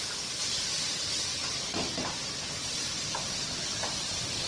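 Sliced vegetables sizzling in a hot non-stick frying pan while being stirred with a wooden spatula, a steady frying hiss. One sharp knock about two seconds in, with a few lighter taps of the spatula on the pan after it.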